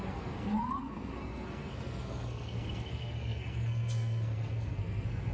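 Busy city street traffic: a steady wash of vehicle noise, with a brief rising squeak just under a second in and a heavy vehicle's low engine drone that grows stronger over the second half.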